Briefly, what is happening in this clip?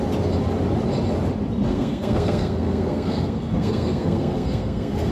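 Kolkata electric tram car running along its street track, heard from inside the saloon: a steady rumble of wheels on rail and running gear, with a few sharp knocks from the rails.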